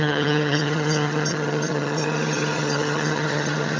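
Kubota DC-105X rice combine harvesters running steadily while cutting rice: a steady, even engine and machinery hum. Faint short high pips repeat two or three times a second from about a second in until near the end.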